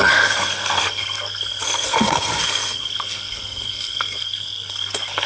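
Water trickling and sloshing in a plastic gold pan as gold concentrate is worked in it, with a sharp knock about one and a half seconds in.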